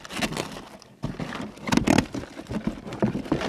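Packing paper crinkling and rustling in quick repeated bursts as wrapped pieces of wood are dug out of a shipping box; it stops near the end.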